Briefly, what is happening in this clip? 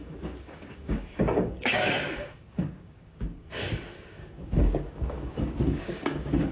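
A kitten chasing and batting a balloon across a carpeted floor: irregular soft thumps and bumps.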